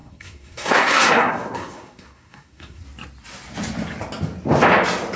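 Pigs grunting: two loud, rough grunts, one about a second in and another near the end.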